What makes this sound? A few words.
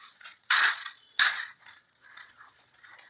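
concrete stamping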